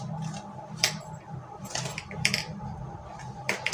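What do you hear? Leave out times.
Thin metal bangles on a wrist clinking in scattered sharp clicks, about eight in all, as a hand mixes dry flour in a plastic bowl, over a steady low hum.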